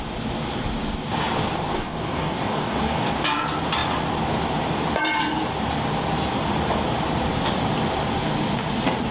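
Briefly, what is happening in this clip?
Steady noise of a working udon kitchen, an even rumbling roar.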